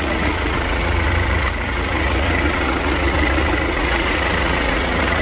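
Webasto diesel parking heater running on its first start after being cleaned and reassembled: a steady combustion rumble with a thin, high fan whine over it.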